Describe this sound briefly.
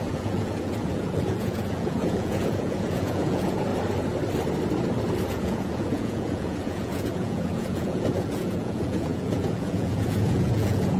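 Rail vehicle running along the track, heard on board: a steady rumble with scattered sharp clicks from the wheels.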